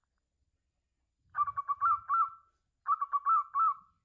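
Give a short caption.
Zebra dove (perkutut) calling.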